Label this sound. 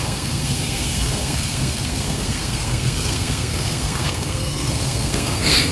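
rooster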